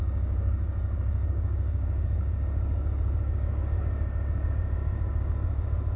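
Bergepanzer 2 armoured recovery vehicle's V10 multi-fuel diesel engine running steadily, a deep, even rumble with a fast pulse.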